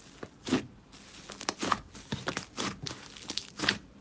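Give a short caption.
Hands pressing and kneading a puffed-up, airy green slime, making quick runs of crackles and pops.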